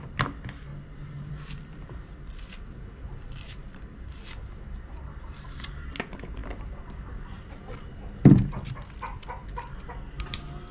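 Knife slicing a red onion held in the hand, a short crisp snick with each cut at an uneven pace, with one louder thump about eight seconds in.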